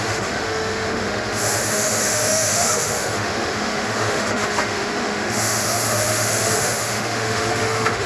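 Logging machines' diesel engines and hydraulics running steadily, with a high hiss rising over them twice for about a second and a half each, roughly four seconds apart, as the harvester head works the pine.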